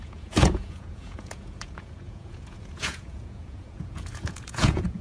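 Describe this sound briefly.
Slime being squished, pressed and pulled by hand: sticky crackling and small air-bubble pops, with a handful of louder wet smacks and tearing pulls spaced unevenly through it.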